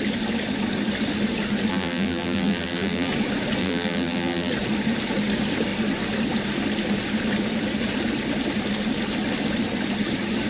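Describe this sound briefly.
Steady, even rushing noise like running water, with a low hum underneath that holds one pitch throughout.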